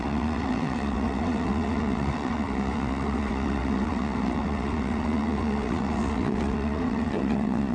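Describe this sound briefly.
JCB NXT 205 tracked excavator's diesel engine running steadily under load while the machine digs a trench in dry, stony earth, a constant drone with small shifts in pitch and a few faint knocks.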